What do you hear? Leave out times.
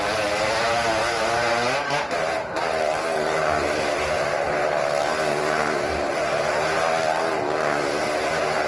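Motorcycle engine running hard as the bike circles the vertical wooden wall of a wall-of-death drum.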